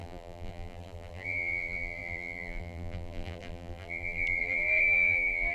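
Ice hockey referee's whistle blown twice to stop play: a short steady blast, then a longer one lasting about three seconds.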